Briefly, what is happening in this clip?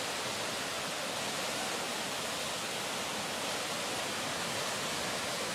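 Whitewater river rapids rushing steadily at a standing wave, a continuous even rush of water.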